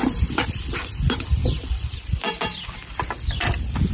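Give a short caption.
Diced potato, carrot and celery frying in a pan on a rocket stove, stirred with tongs that click and scrape against the pan.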